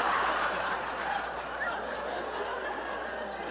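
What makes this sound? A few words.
audience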